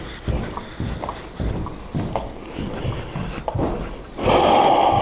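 Footsteps walking at an even pace, soft low thuds about two a second. Near the end comes a louder rush of noise lasting about a second.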